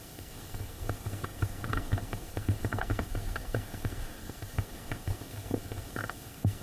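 Fat bike riding over snow: faint irregular clicks and rattles with soft low knocks, and one sharper knock near the end.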